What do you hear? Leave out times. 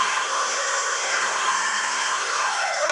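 Cordless electric chainsaws (a STIGA, a Stihl MSA 220 C and a Makita among them) cutting through softwood pine logs one after another, four cuts in all. Each motor's high whine climbs as the chain spins up and wavers in pitch as it cuts through the wood, with short silent breaks between cuts.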